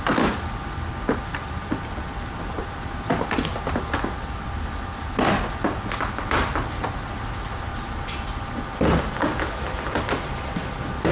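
The plastic latches of a black hard-shell carrying case snapping open one after another: a string of sharp clicks and snaps, each a second or more apart, ending with the lid being lifted.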